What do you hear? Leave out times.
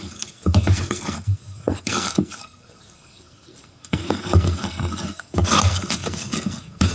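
Metal spoon stirring and scraping flour and water into a thick idli batter in a plastic container.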